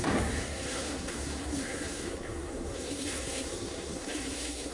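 Steady running water in a stainless steel ozone spa tub, with a faint steady hum beneath it. A single short knock comes just after the start.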